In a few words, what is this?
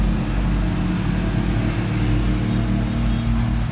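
background hum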